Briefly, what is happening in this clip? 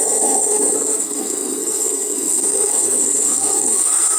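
Osterizer Cycle Blend countertop blender running steadily, its motor and blades churning chopped Tagiri pieces and water into a paste.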